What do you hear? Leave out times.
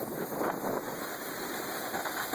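Wind buffeting the microphone of a camera carried down a groomed ski run, mixed with the hiss and scrape of edges sliding over packed snow.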